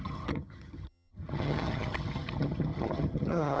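Wind on the microphone, a steady noisy rush, with a sharp click about half a second in and a brief moment of total silence at an edit about a second in.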